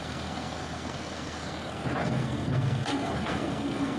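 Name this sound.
diesel truck engine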